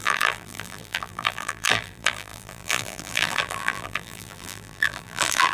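Hand-handling noise of the hood latch's wiring lead and plastic connector being worked through the metal latch opening: scattered scrapes and clicks, the sharpest about one and a half seconds in and just before the end.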